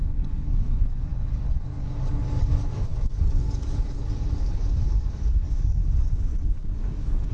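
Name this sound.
freight train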